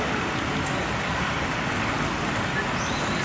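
Steady outdoor background noise, a hiss with no distinct event, and a few faint high chirps near the end.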